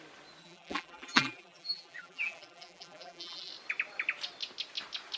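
Small birds chirping, with a fast buzzy run near the middle and a string of quick repeated chirps toward the end. About a second in come two knocks half a second apart, the second the loudest sound, as a steel pot with a plastic lid is handled and set down.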